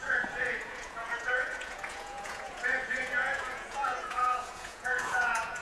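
Distant speech over stadium loudspeakers, the referee's penalty announcement, faint against the crowd ambience of an open-air stadium.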